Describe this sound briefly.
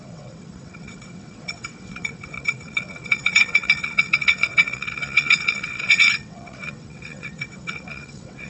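Handmade glass spinning top chattering on a ceramic plate as it slows and wobbles: two spells of rapid glassy clinking and rattling with a ringing tone.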